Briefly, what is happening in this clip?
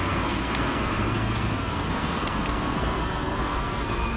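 Road traffic heard from a moving e-bike: cars going by, with a couple of louder swells as vehicles pass, over steady riding noise.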